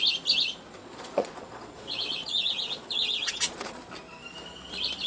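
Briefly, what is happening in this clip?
A flock of budgerigars chattering in repeated short bursts of high chirps, with flapping wings and a few sharp clicks.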